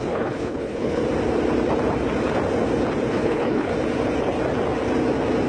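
Tour boat's engine running steadily under way, a constant hum, with wind buffeting the phone's microphone.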